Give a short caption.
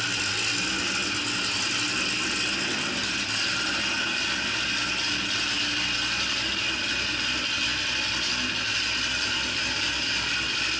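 Cammed C5 Corvette Z06's LS6 V8 cold start: after a brief hum.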